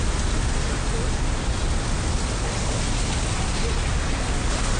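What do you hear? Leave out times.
A steady, even hiss of ambient noise with no distinct events.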